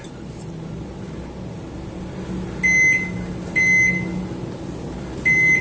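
Stainless-steel microwave oven's keypad beeping three times as the cook time is entered, each a short high beep, over a low steady hum.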